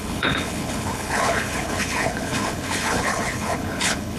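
Wooden spoon stirring and scraping a crumbly sausage, tomato and breadcrumb mixture around a nonstick sauté pan, in irregular strokes. A sharp knock comes about half a second in, and a shorter one near the end.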